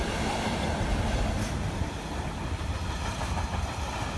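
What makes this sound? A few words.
freight train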